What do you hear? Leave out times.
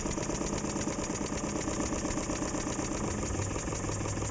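Miniature twin-cylinder oscillating (wobbler) model steam engine, an Elmer Verburg H-Twin, running steadily with a fast, even mechanical patter.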